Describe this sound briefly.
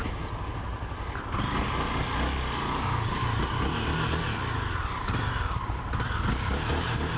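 Motorcycle engine running at low speed in city traffic, heard from the rider's seat, with a steady low rumble.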